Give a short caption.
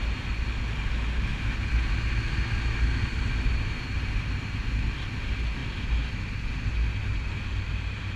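BMW S1000RR inline-four sport motorcycle riding along, its engine running under a heavy low rush of wind on the microphone, with a steady high-pitched whine.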